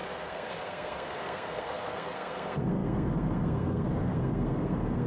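Steady rumble of a car driving, heard from inside the moving car. About two and a half seconds in it abruptly becomes louder and deeper.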